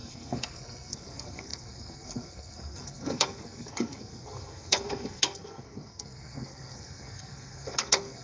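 Irregular sharp metallic clicks and taps as a hand valve spring compressor is fitted and adjusted over a valve spring on a Nissan VG33E V6 cylinder head, with a quick run of clicks near the end.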